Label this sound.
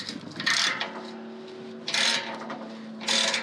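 ratchet wrench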